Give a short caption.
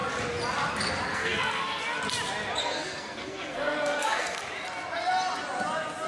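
Basketball game on a hardwood gym floor: the ball dribbling, many short sneaker squeaks, and players and spectators calling out, all echoing in the gym.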